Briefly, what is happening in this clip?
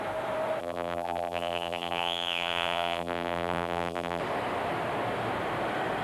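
Steady rushing noise of a moving vehicle.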